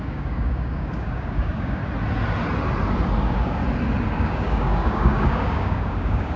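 A car passing on the road, its tyre noise swelling for a few seconds and then fading, over a steady low rumble.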